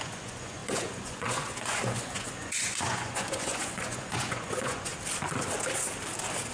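Basketball bouncing on an asphalt court as it is dribbled: a run of sharp bounces, roughly one every half second, mixed with the players' sneakers scuffing the asphalt.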